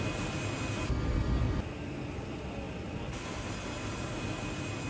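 Steady noise of aircraft engines heard inside a military cargo plane's hold, a low rumble with a faint high whine; its tone shifts a few times.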